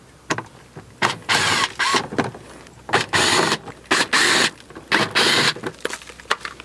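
Cordless power driver running in several short bursts as it backs out the Phillips screws holding a small plastic under-cover, with a few clicks between the runs.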